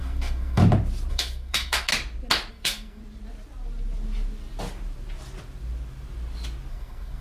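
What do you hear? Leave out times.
Knocks and clicks of things being handled on workshop shelves.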